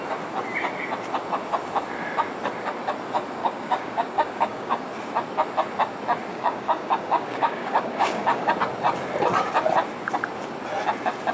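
Young backyard hens clucking softly in their run: a steady string of short, low clucks a few times a second, a little louder and busier in the middle.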